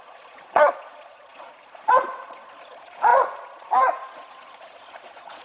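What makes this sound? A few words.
dog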